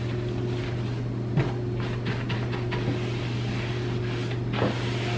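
A chalk-paint brush working paint onto bare wood, a few faint short scrapes and taps, over a steady low electrical hum.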